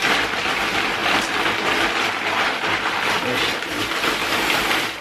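Large bubble-wrap bag crinkling and rustling as it is lifted out and bunched up by hand, then stopping near the end.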